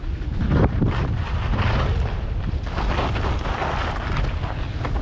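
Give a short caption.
Wind buffeting a camera microphone while skiing fast downhill, with the hiss of skis scraping over firm snow rising and falling in surges through the turns.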